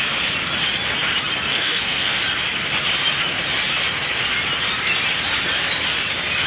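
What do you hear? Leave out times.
Large flock of blackbirds calling together from bare trees: a dense, steady chorus of many overlapping high-pitched calls.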